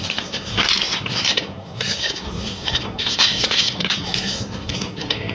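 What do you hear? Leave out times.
Paper and cardboard being handled.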